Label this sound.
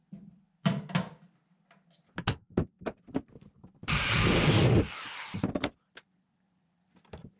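power drill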